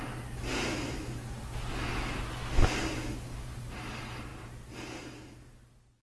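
A man breathing heavily in bed, about one breath a second, with a single thump a little past two and a half seconds in; the sound fades out near the end.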